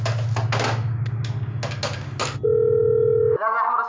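A landline telephone being handled, with a string of sharp clicks as its keys are pressed to dial, then a steady telephone line tone lasting about a second near the end.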